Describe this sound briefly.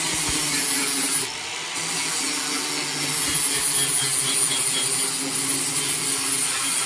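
Angle grinder with a flap wheel grinding down the rough cut edges of a steel ring, running steadily with a high whine.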